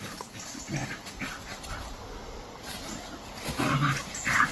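Two Shetland sheepdogs playing, with a few short dog vocal sounds, the loudest pair near the end.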